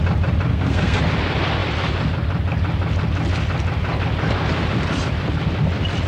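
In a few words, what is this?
boat engine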